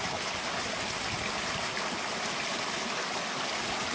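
Spring water gushing out of a cave mouth in a rock face and rushing down a stony channel: a steady, unbroken rush of water.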